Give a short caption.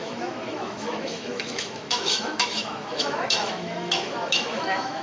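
Metal spatula clinking and scraping against a steel wok as fried noodles are scooped out onto a plate.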